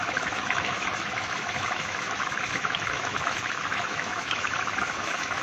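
Squash and moringa-leaf broth bubbling at a steady boil in a wok, a dense patter of small pops and crackles.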